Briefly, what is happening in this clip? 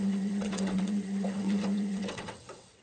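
Washing machine motor turning the drum.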